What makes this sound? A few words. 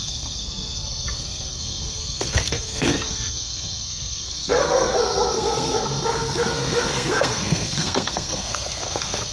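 dog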